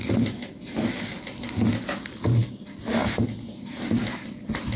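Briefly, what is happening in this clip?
A hand kneading crumbly flour-and-water dough in a steel bowl.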